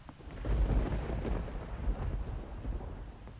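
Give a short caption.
Thunderstorm.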